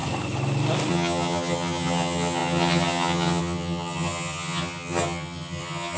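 A small engine runs steadily with a fast flutter and fades away about four seconds in. Two sharp knocks come near the end.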